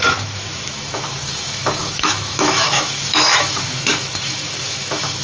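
Slotted metal spatula stirring grated coconut into a thick bitter gourd fry in a frying pan: irregular scrapes and knocks against the pan over a faint sizzle.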